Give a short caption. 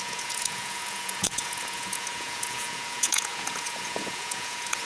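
Scattered small clicks and taps of a small screwdriver and a cheap plastic battery charger's case being handled and prised apart.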